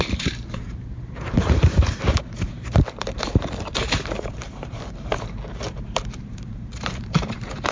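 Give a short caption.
Close handling of a quilted leather flap handbag and the clear plastic film inside it: irregular rustles and clicks.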